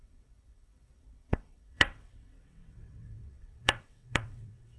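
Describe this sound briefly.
Tok sen wooden mallet striking a wooden peg held against the shoulder and neck.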